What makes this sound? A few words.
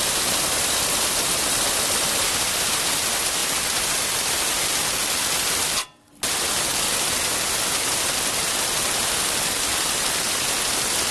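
impact wrench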